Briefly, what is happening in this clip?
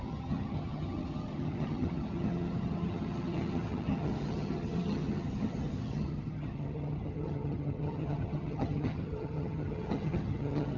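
Shin-Keisei Line electric commuter trains running through the station.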